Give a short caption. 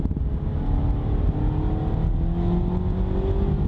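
Mazda MX-5 ND's 1.5-litre SkyActiv-G four-cylinder engine heard from the open-top cabin over heavy wind and road rush while driving.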